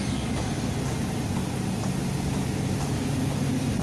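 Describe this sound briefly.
A motor vehicle engine running steadily with a low hum, slowly growing louder.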